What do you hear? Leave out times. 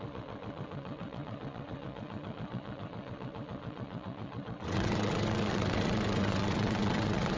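Small engine of an outrigger fishing boat running steadily with a fast, even putter.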